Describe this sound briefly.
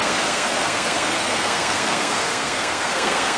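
Large waterfall and the rocky stream below it, water rushing in a steady, even noise with no change in level.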